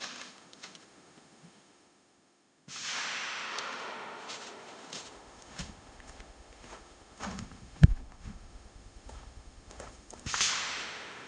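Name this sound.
gunshot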